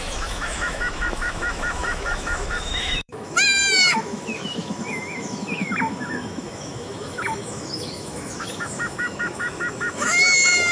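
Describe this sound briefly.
Animal calls in several separate cuts.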